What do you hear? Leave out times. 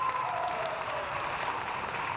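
Audience applauding, a steady dense clapping in response to a winner being announced.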